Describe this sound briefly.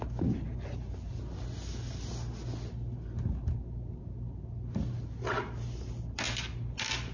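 Cardboard shoe box and shopping-bag packaging being handled: soft rubbing and rustling.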